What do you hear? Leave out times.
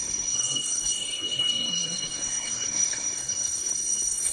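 CNC-mounted router spindle running with a steady, high-pitched whine as its bit cuts a pocket in a pine board, with scattered clicks and ticks.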